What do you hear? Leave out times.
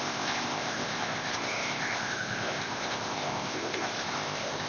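Fountain jets splashing down into a shallow pool.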